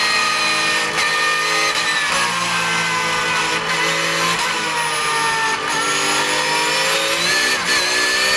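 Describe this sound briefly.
Porsche 911 GT3 Cup (991) race car's flat-six engine heard from inside the cockpit under racing load. Its pitch rises and falls repeatedly with the gear changes and corners.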